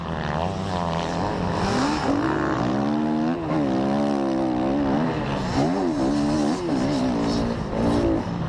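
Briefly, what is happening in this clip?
Motocross bike engine, heard from the rider's helmet, revving up and dropping back again and again as the rider accelerates, shifts and rolls off through the track's turns and jumps.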